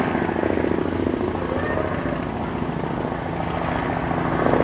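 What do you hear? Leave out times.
Light helicopter flying overhead.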